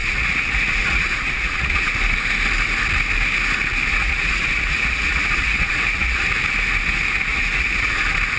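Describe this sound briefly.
Wind rushing over the microphone of a camera on a moving motorcycle.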